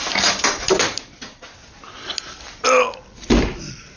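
A metal latch on a wooden crate door being worked by hand, with a run of clicks and metallic rattles over the first second or so. A short creak follows near three seconds, then one loud thump.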